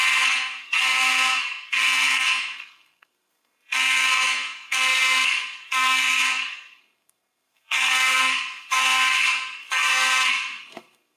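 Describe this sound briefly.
Simplex 2901-9838 and 2901-9845 fire alarm horns sounding together at the same pitch, set off by a pulled pull station. They sound in the temporal-three evacuation pattern.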